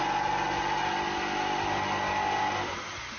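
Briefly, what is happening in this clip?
Corded electric jigsaw running and cutting through the wooden baffle of a speaker cabinet, around its round driver cutout.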